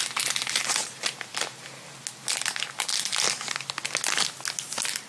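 Toy packaging crinkling and crackling in irregular bursts as it is handled and pried at by hand in an attempt to open it, with a short lull about one and a half seconds in.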